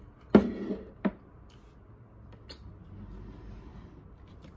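Handling noise close to a laptop's built-in microphone as things are shifted to move closer: a short loud scrape about half a second in, then a couple of sharp clicks and a low rustle.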